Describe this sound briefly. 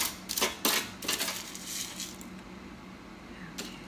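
A metal utensil and a wire baking rack clicking and clinking against each other and a foil-lined sheet pan.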